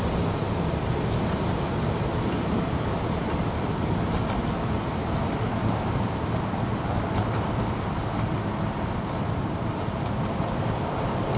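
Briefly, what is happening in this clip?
Steady rushing noise of a bicycle ride picked up by a handlebar-mounted GoPro: wind over the camera and tyre and road rumble, strongest at the low end.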